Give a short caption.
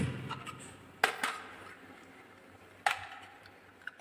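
Sharp clicks and knocks of a die-cast toy truck being picked up, turned over and handled, about a dozen at uneven spacing.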